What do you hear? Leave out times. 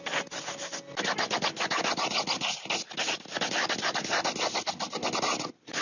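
Gravity-feed air spray gun spraying paint: a grainy hiss that starts and stops several times as the trigger is pulled and released.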